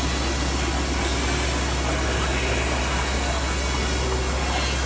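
Steady hum of small multirotor drones' propellers over a low rumble, with no change in level.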